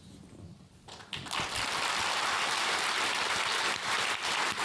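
Audience applauding, starting about a second in and quickly swelling to full, steady applause.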